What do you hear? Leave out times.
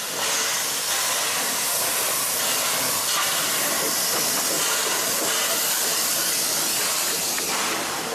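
Two LB&SCR Class A1X 'Terrier' 0-6-0 tank locomotives double-heading, their exhaust beating as they work towards the listener.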